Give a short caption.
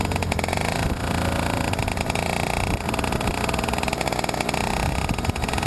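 A 125cc, 30 hp two-stroke kart engine heard from on board.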